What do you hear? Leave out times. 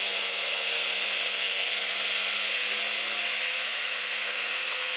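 Turbocharged diesel engine of a limited pro stock pulling tractor running flat out under load down the track.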